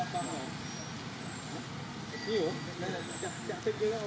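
Indistinct voices in the background over a steady low rumble, growing louder for a moment about two and a half seconds in.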